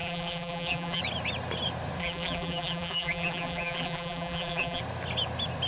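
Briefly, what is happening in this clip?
A flock of young Silver Grey Dorking chicks peeping continuously, many short high chirps overlapping one another.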